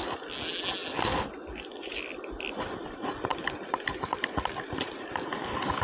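Spinning reel running in two spells of about a second each, a high-pitched buzz, while a hooked trout is played on the line, with scattered clicks and knocks of handling the rod and reel.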